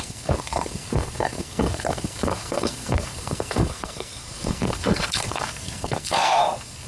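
A person gulping down a glass of sparkling soda in quick, repeated swallows, then a loud burp near the end.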